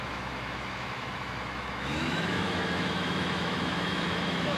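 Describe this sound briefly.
Heavy diesel engine of construction machinery running steadily.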